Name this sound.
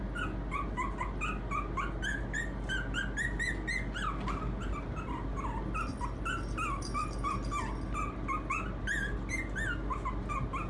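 puppy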